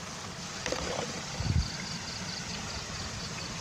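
Rain-swollen water running steadily through a narrow ditch channel. A sharp click comes a little under a second in, and a low thump comes near the middle.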